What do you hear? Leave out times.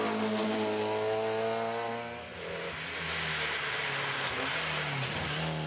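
Fiat 131 Abarth rally car at full stage pace, its engine revving hard, the pitch climbing and dropping repeatedly with the gear changes through the corners.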